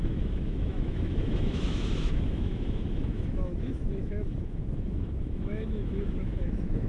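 Airflow buffeting a handheld action camera's microphone in flight on a tandem paraglider: a loud, steady, rumbling wind rush. Faint snatches of voice come through it now and then.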